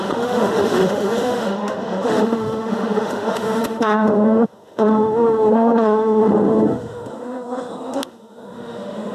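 A mass of honeybees from an opened wild colony buzzing loudly right at the microphone, the pitch wavering as bees fly close past. The buzz cuts out briefly about four and a half seconds in and grows quieter near the end.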